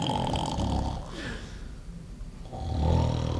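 A man snoring heavily in his sleep: one drawn-out snore at the start, a lull, then another building near the end. It is loud enough to be joked about as a chugging beet-factory engine.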